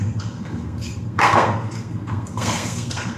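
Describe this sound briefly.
Dishes being washed by hand: water splashing and plastic containers and a metal basin knocking, in a string of short scrubbing and splashing sounds.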